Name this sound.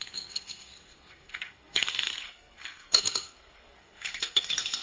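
Lego bricks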